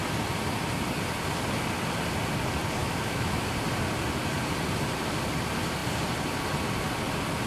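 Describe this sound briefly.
Fire truck diesel engine running steadily, a loud continuous engine noise with a low hum.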